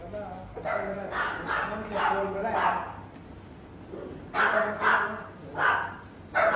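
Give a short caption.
Dogs barking in a clinic kennel ward, a run of short barks that comes in two bunches, with people talking alongside.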